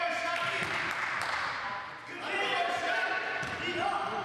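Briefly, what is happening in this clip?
Live game sound of a basketball being dribbled and bounced on a hardwood gym floor, with players' voices calling out, all echoing in a large hall.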